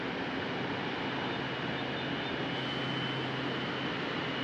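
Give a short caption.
Frota P metro train standing at the platform, its onboard equipment running with a steady low hum and a thin, constant high whine.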